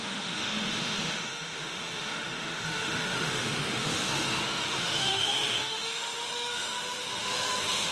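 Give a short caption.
Boeing 777-300ER's twin GE90-115B turbofans spooling up to takeoff thrust as the jet starts its takeoff roll.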